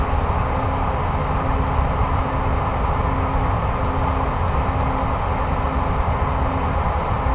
lignite mine, near Mariánské Radčice / Bílina, Tschechien - open pit drone
constant sounds from conveyers and excavators at the open pit, around midnight (Sony PCM D50, Primo EM172)
Bílina, Czechia, 23 September, 00:10